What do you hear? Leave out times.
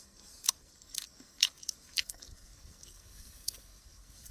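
A person eating rice and chicken by hand: a loud, short slurp as a handful goes into the mouth.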